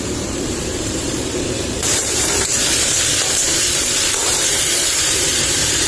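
Onion, grated carrot and tomato sizzling in hot mustard oil in an iron kadhai. About two seconds in the sizzle gets suddenly louder and stays up as a steel spatula stirs and scrapes the vegetables around the pan.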